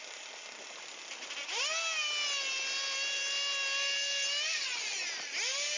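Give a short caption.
A small engine running with a steady mechanical hum.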